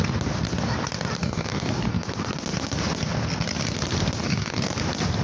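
Fireworks display going off: rapid, overlapping bangs and crackling from many shells at once, with no pause.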